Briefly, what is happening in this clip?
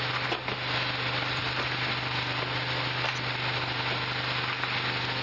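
Pothole-filler mixer running steadily, churning a batch of cold-mix bitumen pothole filler: a constant deep hum under a dense gritty rattle with scattered ticks.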